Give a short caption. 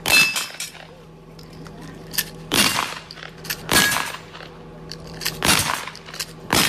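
Gunshots from cowboy action firearms.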